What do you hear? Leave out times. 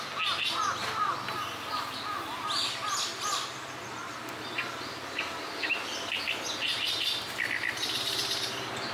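Several birds chirping and singing.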